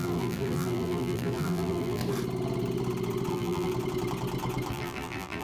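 An engine idling at a steady, even speed, with a fast clatter of small clicks over its note, dropping away near the end.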